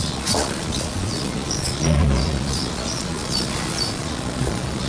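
Repeated short high-pitched chirps over quiet background noise, with two dull thumps, one about half a second in and a louder one about two seconds in.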